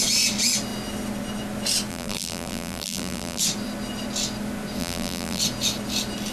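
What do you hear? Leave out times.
Hobby servos of a small radio-controlled pan-and-tilt mount whirring in many short, irregular bursts, with a few longer runs, as the puppet head pans, tilts and cocks sideways. A steady low hum runs underneath.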